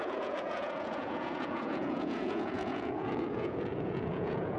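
Eurofighter Typhoon's twin EJ200 turbofan engines roaring at high power as the jet passes and climbs: a loud, steady jet roar with a crackling edge.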